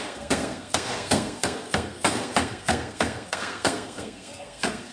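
Large kitchen knife chopping through a pineapple onto a cutting board: a quick run of sharp knocks, about three a second.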